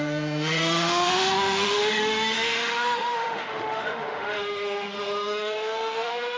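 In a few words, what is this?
race car engine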